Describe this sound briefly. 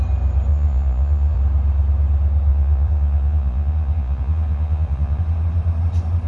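Diesel locomotive hauling a Metra commuter train past.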